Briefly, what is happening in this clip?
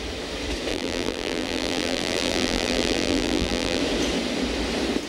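Rhaetian Railway Bernina line electric train running along the track.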